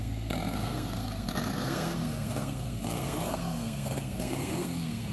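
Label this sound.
race car engine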